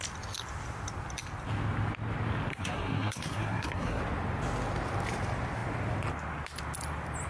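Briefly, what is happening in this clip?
A hammerstone striking chert cobbles to knock off flakes: irregular sharp clacks and clinks of stone on stone.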